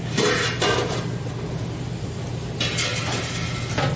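Long cooking chopsticks stirring and lifting noodles in a large wok of boiling water: splashing and clatter against the metal, with two sharp splashes about half a second and a second in and another bout near the end, over a steady low hum.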